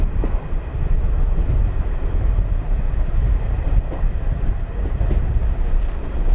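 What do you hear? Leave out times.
DEMU (diesel-electric multiple unit) train running along the line, heard from on board: a steady heavy rumble with frequent sharp clicks of the wheels over the rails.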